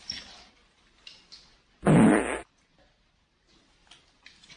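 A single loud fart, about half a second long, coming a little over one and a half seconds in, with faint rustling before and after it.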